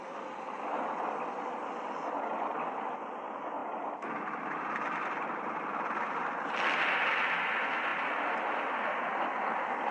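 Steady rumbling noise of large heavy balls rolling over a hard floor. It grows louder and brighter about six and a half seconds in.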